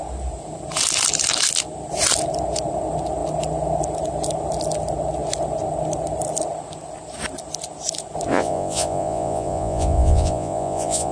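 Small plastic slime charms and toppings being handled by hand: a dense crackling burst about half a second in, a sharp click just after, then scattered light clicks and taps over a steady faint hum.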